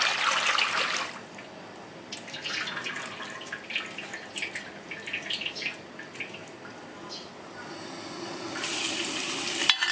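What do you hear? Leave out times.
Duck egg deep-frying in a wok of hot oil.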